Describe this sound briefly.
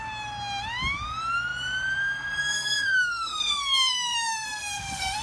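Police car sirens on the wail setting.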